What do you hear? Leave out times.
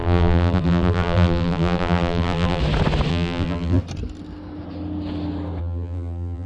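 Motorboat running at speed, with wind rushing over the microphone.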